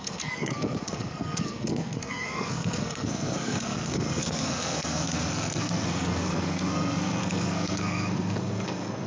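Small electric motor of a battery-powered Dora ride-on toy quad whining as it drives, starting with a short rising pitch and cutting off and restarting twice before a longer run that stops near the end. Plastic wheels click over grit on asphalt, and a low hum comes in during the second half.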